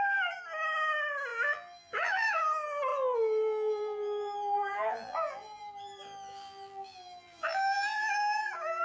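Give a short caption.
A large white Malamute-type dog howling and 'talking' in a run of long, wavering calls whose pitch slides up and down, broken by short pauses between phrases.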